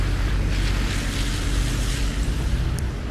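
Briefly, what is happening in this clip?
Steady city street noise on a snowy night: a low engine hum under a hiss.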